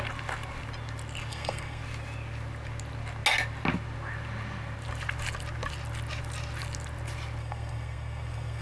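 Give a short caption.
Fingers mixing and squeezing rice with dal on a plate.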